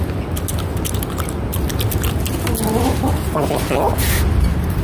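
Hens clucking, a few short, bending clucks coming about three seconds in, over light rustling.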